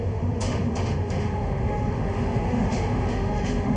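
Diesel locomotive hauling a passenger train as it pulls into the station alongside the platform: a loud, steady, deep engine-and-wheel rumble with a few sharp clicks.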